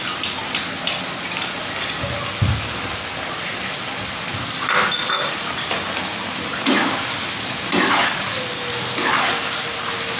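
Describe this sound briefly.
Wooden spatula stirring and scraping broccoli, carrot and shrimp in a non-stick wok, over a soft steady sizzle of the cornstarch-thickened sauce frying.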